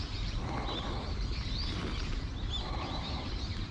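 Small birds giving short high chirps every second or so, over a steady low rumble.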